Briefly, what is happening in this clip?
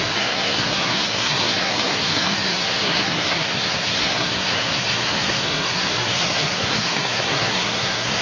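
Waterfall: the steady rushing hiss of falling water, even and unbroken.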